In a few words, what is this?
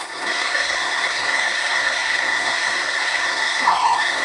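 milling machine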